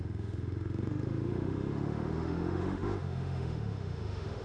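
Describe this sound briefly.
Motorcycle engine running as it is ridden.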